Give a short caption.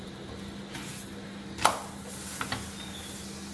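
A spatula tapping and scraping against a nonstick frying pan at irregular intervals as a paratha is pressed and turned, over a steady low hum.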